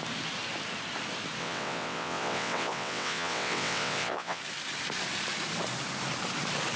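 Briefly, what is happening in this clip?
Steady hiss of passing car traffic on a slushy, snow-covered street, with a faint engine hum underneath.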